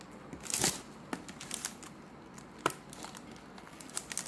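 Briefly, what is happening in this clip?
Clear plastic wrapping crinkling and rustling as it is handled, with scattered sharp clicks and taps.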